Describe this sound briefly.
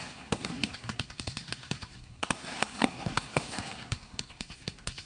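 Fireworks display: a dense, irregular run of sharp bangs and pops from shells going off one after another, over a constant crackling hiss.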